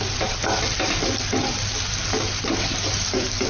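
Ripe nendran banana pieces sizzling in hot ghee in a nonstick pan while being stirred, the spatula scraping and turning them about twice a second over a steady frying hiss.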